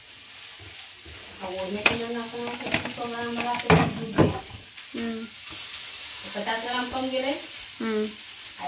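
Clear plastic storage jars knocking and rattling on a cabinet shelf as they are moved about by hand, with a few sharp knocks between about one and four seconds in. A voice talks in between.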